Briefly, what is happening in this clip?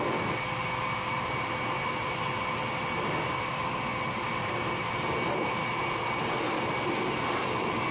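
Pet grooming blower blowing air through an Angora rabbit's wool, running steadily with a whine.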